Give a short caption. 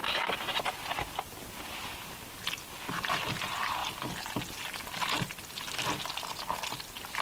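Noodles being eaten with chopsticks from a metal pot: faint slurping and chewing.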